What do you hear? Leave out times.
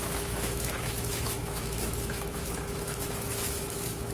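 Thin plastic shopping bag rustling and crinkling as notebooks are pulled out of it, over a steady hum.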